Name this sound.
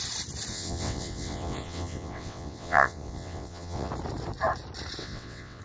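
dog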